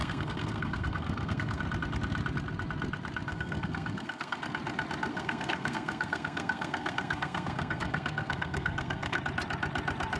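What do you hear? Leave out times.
Two-wheel walking tractor's single-cylinder diesel engine running under load, hauling a loaded trailer, with a fast, steady beat of firing strokes. Its sound shifts a few times along the way.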